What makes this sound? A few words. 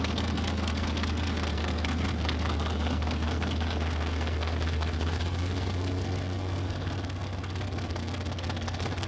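truck engine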